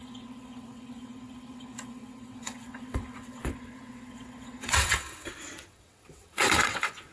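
Panasonic cassette tape recorder running without a tape, giving a faint steady motor hum. About five seconds in there is a loud mechanical clunk and the hum stops, followed a second and a half later by a short clatter of handling.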